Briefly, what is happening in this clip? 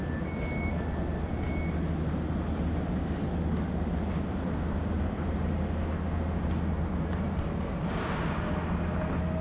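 Polregio ED72 electric multiple unit heard from inside a carriage.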